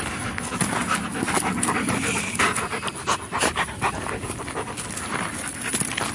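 A dog panting close to the microphone, with scattered short clicks and crunches throughout.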